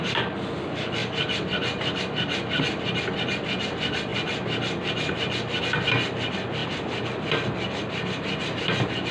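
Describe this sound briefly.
Hand hacksaw rasping back and forth through a hard cast block in steady, continuous strokes.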